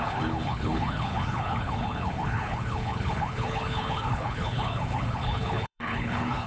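A siren in a fast yelp, rising and falling several times a second, over a steady traffic rumble, with short horn toots near the start and again near the end. The sound cuts out for an instant about five and a half seconds in.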